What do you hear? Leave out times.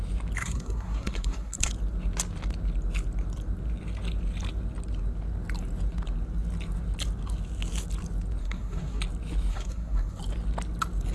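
Close-miked chewing of beef stewed in coconut milk, eaten by hand, with many short mouth clicks throughout, over a steady low rumble.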